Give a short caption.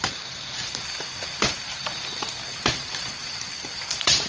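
About five sharp chopping strikes on sticks of firewood, irregularly spaced.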